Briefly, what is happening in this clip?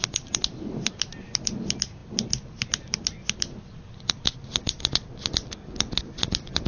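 Retractable pen clicked over and over close to the microphone.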